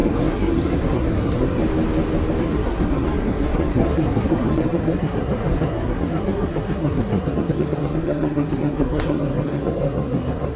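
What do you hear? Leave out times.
Scooter engine running at a steady speed while riding, a constant pulsing engine note.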